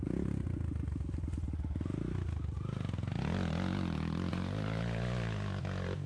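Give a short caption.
Dirt bike engine revving hard, its pitch rising and falling over and over as the throttle is worked.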